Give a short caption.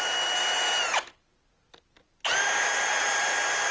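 Cordless drill driving two 8 mm bolts into a snowmobile brake reservoir cover.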